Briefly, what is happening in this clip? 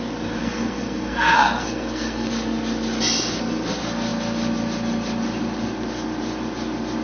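Graphite pencil scratching and rubbing across sketchbook paper in many quick strokes, as she shades.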